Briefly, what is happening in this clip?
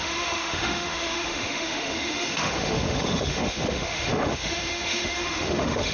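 A train running by, a steady rumble and hum with irregular clacks of wheels over the rail joints.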